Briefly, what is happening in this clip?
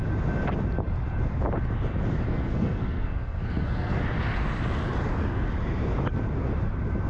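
Wind buffeting the microphone of a camera on a moving bicycle: a steady low rumble, broken by a few sharp clicks.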